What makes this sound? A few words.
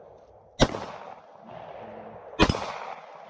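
pistol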